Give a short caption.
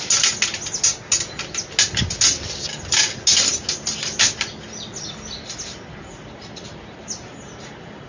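Stainless steel kitchen rack frame and screwdriver clinking and tapping as screws are driven into the rack.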